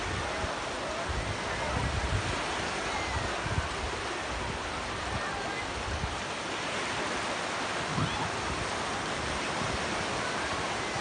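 Small sea waves breaking and washing over the shallows: a steady hiss of surf, with distant shouts and chatter from swimmers.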